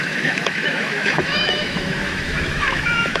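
Swimming-pool water splashing and lapping at the surface as children swim close by, heard from right at the waterline: a steady wash of water with small splashes, and faint voices in the background.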